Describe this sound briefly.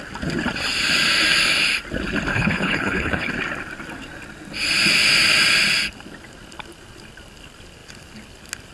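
Scuba diver breathing through a regulator underwater.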